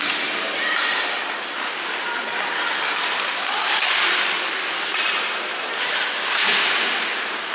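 Ice hockey play: skate blades scraping and carving on the ice in bursts, the strongest about four and six and a half seconds in, with scattered clacks of sticks and puck.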